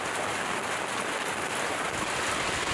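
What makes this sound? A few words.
rain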